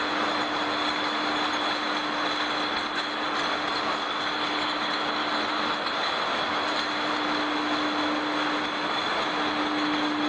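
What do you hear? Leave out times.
Steady production-line machinery noise from glass-bottle conveyors: a continuous mechanical din with a constant hum and high whine.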